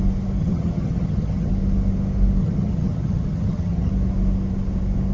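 Road noise heard from inside a moving car's cabin: a steady low rumble from the tyres and engine, with a steady drone underneath.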